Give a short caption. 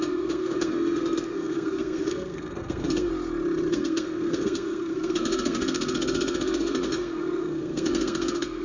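A 1983 Maico 490's two-stroke single-cylinder engine running under load as the dirt bike is ridden along a trail, its pitch rising and falling with the throttle. Frequent knocks and rattles come through over the engine.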